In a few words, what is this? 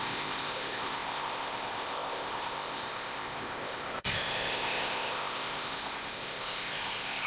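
power tool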